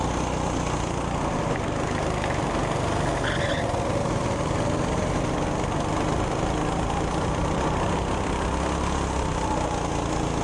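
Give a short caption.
200cc go-kart engine running continuously under throttle, heard from the driver's seat, its pitch rising and falling through the corners over a steady rush of wind and road noise.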